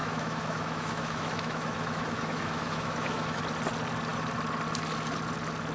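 Boat's outboard motor idling steadily, a constant low hum.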